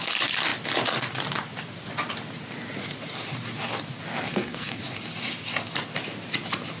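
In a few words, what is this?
booster pack wrapper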